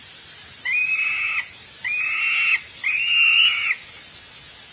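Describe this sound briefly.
Northern goshawk nestlings begging.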